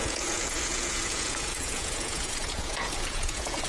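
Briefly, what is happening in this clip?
Riding noise from a pedelec, picked up by an action camera's external microphone: tyres rolling on a paved path, with wind and scattered small clicks and rattles.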